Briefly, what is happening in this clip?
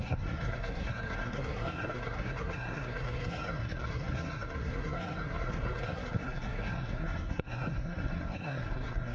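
Ex-Lehigh Valley ALCO RS-3m diesel locomotive running, a steady engine rumble under a steady high whine.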